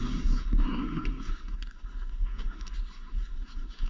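Water lapping against an inflatable stand-up paddleboard with wind rumbling on the microphone, and scattered small clicks from handling fishing gear.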